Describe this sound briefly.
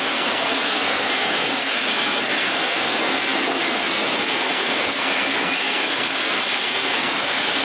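Industrial machinery running continuously, a loud, steady mechanical clatter made of rapid fine clicks.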